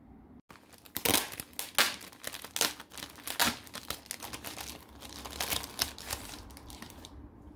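A clear plastic bag holding a needle-felting kit crinkles in quick crackly bursts as hands handle it and take out the wool roving. It starts about half a second in and stops near the end.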